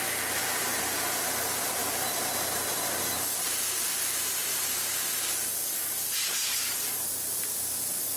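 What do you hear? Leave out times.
Kern 400-watt CO2 laser cutter cutting brass sheet: a loud, steady hiss of assist gas jetting from the cutting head, over a low machine hum.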